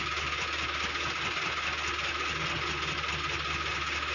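A CAT mini excavator's diesel engine idling steadily.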